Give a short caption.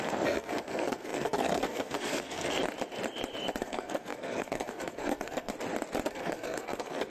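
Fireworks barrage: small aerial shells bursting one after another.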